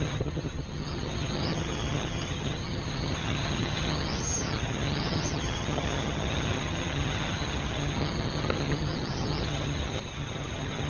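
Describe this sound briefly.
Big-water whitewater rapid on the Rio Grande running at high flow, rushing and crashing around a kayak as a loud, steady roar, heard close up with water splashing on the microphone.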